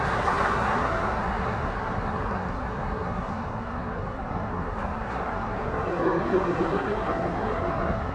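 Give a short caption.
Steady road traffic noise, with vehicles passing now and then that make it swell and fade.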